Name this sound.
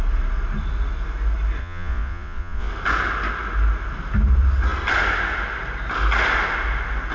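squash ball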